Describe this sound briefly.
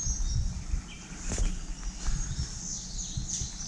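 Footsteps of a person walking through dry leaf litter on a forest floor, uneven steps with sharper snaps now and then, with birds chirping faintly in the background.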